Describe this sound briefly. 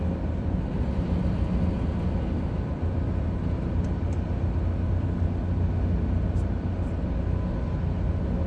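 Ship's machinery running steadily: a low, even rumble with a faint hum above it.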